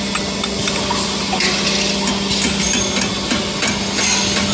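Steady low hum from a conveyor roller bearing assembling machine, with irregular light metallic clicks and knocks as a steel roller tube is handled and set between the machine's chucks.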